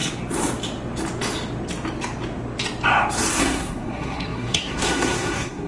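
Close-up eating sounds of a person slurping and chewing thin wheat noodles (janchi guksu): short, irregular wet bursts, louder for a moment about three seconds in.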